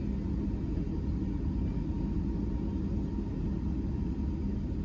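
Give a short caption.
Boeing 737-700 taxiing, its CFM56-7B jet engines running at low power, heard inside the cabin as a steady low rumble.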